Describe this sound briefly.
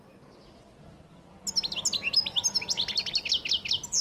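European goldfinch singing.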